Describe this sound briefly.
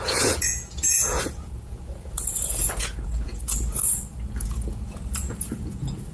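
Noodles being slurped and chewed.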